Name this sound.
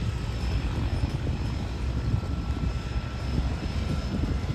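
floatplane engine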